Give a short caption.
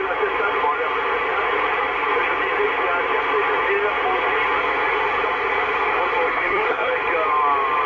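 CB radio receiving a weak AM transmission on channel 19: a voice half-buried in loud static hiss.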